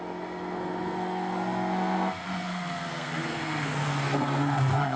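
Ford Escort Mk2 rally car approaching at speed on a wet tarmac stage, its engine running hard. The engine note drops suddenly about two seconds in and then keeps falling as the car nears.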